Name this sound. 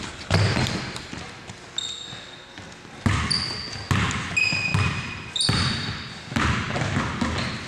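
basketball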